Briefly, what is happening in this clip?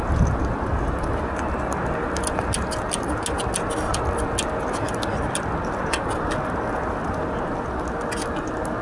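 Alexandrine parakeet cracking and nibbling seeds: scattered small clicks over a steady low background rumble.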